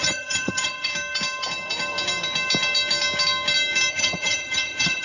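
Railroad crossing's mechanical warning bell ringing in rapid, even strokes, signalling an approaching train.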